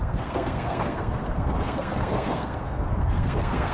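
Water rushing and splashing along a sprint canoe's hull as the kneeling paddler drives the paddle through the water, with a steady low rumble of wind on the microphone.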